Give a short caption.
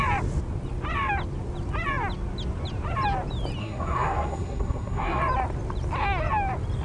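White-tailed eagle calling.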